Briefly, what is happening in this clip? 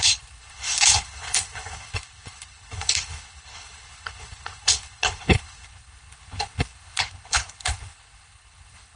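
Small ratcheting torque wrench clicking in short, irregular runs as the throttle body bolts are snugged lightly into the aluminium intake manifold.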